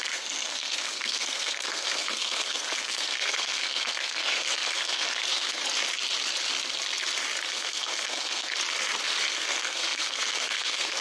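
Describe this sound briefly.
Mountain bike tyres rolling over a gravel dirt road: a steady crackling crunch of grit under the tread.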